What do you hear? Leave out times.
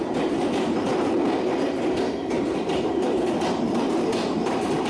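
Train running along the track: a steady rumble of wheels on rails with a light clickety-clack.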